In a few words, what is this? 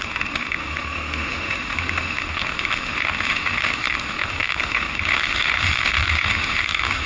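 dirt bike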